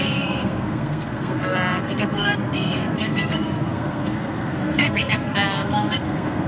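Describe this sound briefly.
Steady road and engine noise inside a moving car's cabin, with a woman's voice talking over it at intervals.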